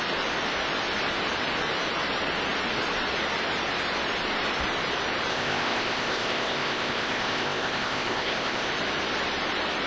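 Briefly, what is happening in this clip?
Shannon Falls, a 335-metre waterfall, pouring down its rock face: a steady, full-range rush of falling water.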